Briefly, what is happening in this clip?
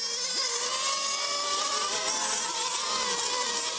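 Small engines of several radio-controlled racing cars running at once, a high buzzing whose pitch keeps rising and falling as the cars accelerate and brake round the track, now and then dropping sharply as a car passes.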